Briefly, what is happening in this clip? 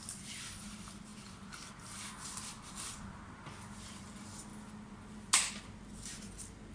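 Foliage being handled in a floral arrangement: leaves rustling, with about half a dozen sharp clicks or snaps from the stems.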